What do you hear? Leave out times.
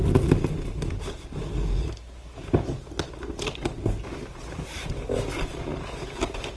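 Cardboard shipping box being opened by hand: packing tape torn, with cardboard flaps scraping and knocking.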